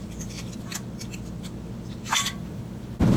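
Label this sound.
eggshell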